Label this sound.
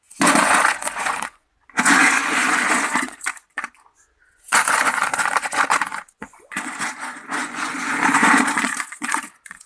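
gravel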